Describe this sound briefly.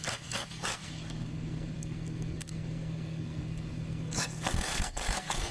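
Cordless drill with a long extension and T25 bit driving screws into a recliner's mechanism and base.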